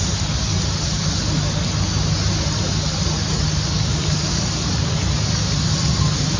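Steady low hum and hiss of background noise, with one sharp click right at the start.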